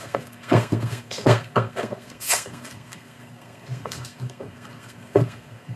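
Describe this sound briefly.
A few sharp knocks and brief rustles as a football cleat and paper towels are handled on a table, over a faint steady hum.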